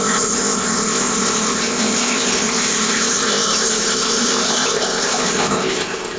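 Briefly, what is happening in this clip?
Arc welding on a pulley circular-seam welding machine: the torch arc hisses and crackles steadily as it welds the inner circular seam of a rotating steel pulley drum, over a steady machine hum.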